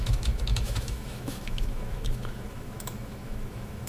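Computer keyboard typing: a few scattered, faint keystrokes as a short phrase is typed.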